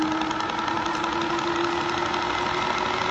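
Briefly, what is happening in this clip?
Clausing-Colchester 15x50 lathe headstock.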